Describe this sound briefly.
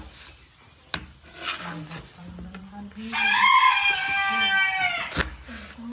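Kitchen knife chopping an onion on a plastic cutting board.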